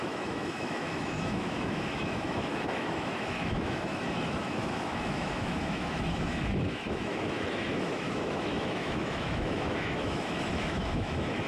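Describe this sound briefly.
Airbus A320 jet engines on landing approach, touchdown and rollout: a steady rush of engine noise with a faint high whine.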